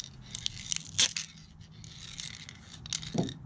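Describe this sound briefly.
Small black plastic rod-holder parts handled and turned over in the hands: irregular scraping and crinkling with a few sharper plastic clicks.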